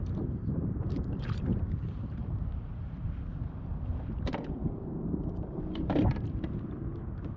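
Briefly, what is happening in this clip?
Wind buffeting the camera microphone on a kayak at sea, a steady low rumble. A few sharp clicks and knocks from handling a fishing rod and gear in the kayak break through.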